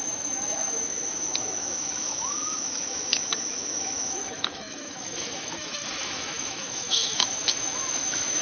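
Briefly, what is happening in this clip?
Insects trilling steadily at a high pitch, with a few faint short rising chirps and scattered light clicks over it.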